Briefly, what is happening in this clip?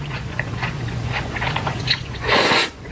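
A person slurping and chewing a mouthful of noodles in black bean sauce, with wet mouth sounds.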